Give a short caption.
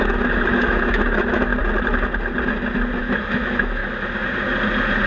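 Panzer I tank's engine running loudly, heard from inside the steel hull.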